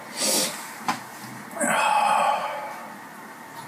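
A man breathing out heavily while feeling full from half a gallon of milk: a short sharp breath through the nose about half a second in, then a longer, louder sigh about two seconds in.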